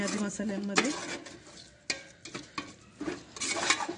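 A slotted steel spoon stirs thick masala and yogurt in an aluminium pressure cooker, scraping and knocking against the pot's sides. There are separate scrapes about a second in, about two seconds in, and a quick run of them near the end.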